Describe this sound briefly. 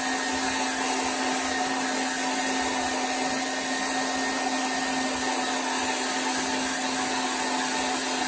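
Handheld electric hair dryer running steadily, blowing on a wet cat's fur to dry it: an even airy hiss over a steady motor hum.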